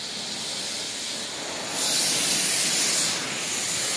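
Automatic car wash spray jets hissing against the car's body and windows, heard from inside the cabin. The spray gets louder and brighter about two seconds in.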